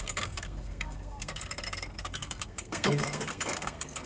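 Metal jangling and clinking, a quick irregular stream of light clinks, from Roman iron plate armour (lorica segmentata) moving.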